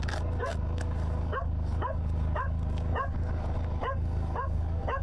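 A dog barking repeatedly, about three short barks a second, over a steady low engine hum.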